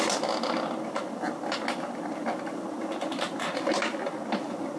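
Cardboard-and-plastic toy packaging being handled and opened: faint rustling with scattered light clicks, a few of them sharper.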